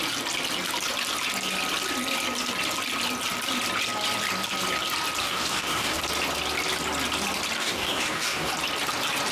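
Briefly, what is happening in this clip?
Water sheeting down the face of a free-standing water wall fountain and splashing into its basin: a steady rushing splash.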